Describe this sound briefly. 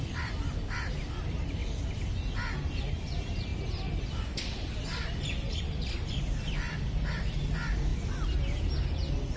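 Crows cawing again and again, short separate calls scattered throughout, over a steady low rumble.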